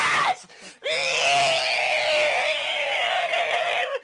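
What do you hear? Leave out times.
A man screaming: three long, drawn-out screams.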